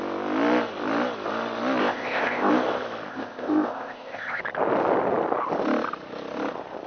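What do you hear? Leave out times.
KTM 350 EXC four-stroke single-cylinder dirt bike engine revving up and down under changing throttle while being ridden, with occasional knocks and clatter from the bike over rough ground.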